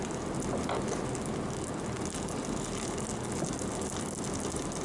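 Hot melted soft-plastic lure material crackling and sizzling in a glass measuring cup as a metal utensil stirs it, the fine crackle typical of moisture bubbles in the melt. A couple of light clicks of the utensil against the glass, over a low steady hum.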